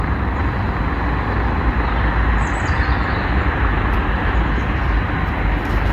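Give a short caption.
Steady low rumble of trains moving around a railway station at a distance, with a few faint high chirps.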